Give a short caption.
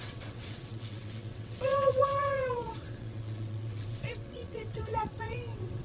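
Tissue paper and packaging rustling and crinkling with scattered sharp clicks as items are unwrapped by hand. A woman's wordless exclamations rise and fall in pitch several times, over a steady low hum.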